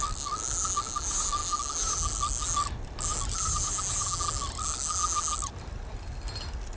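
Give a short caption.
Fishing reel whirring with a fast ratchety clicking while a hooked wild carp is played on the rod.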